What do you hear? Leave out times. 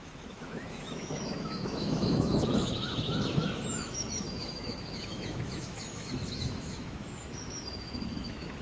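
Nature soundscape: several birds calling with short whistled chirps over a steady hiss of rain.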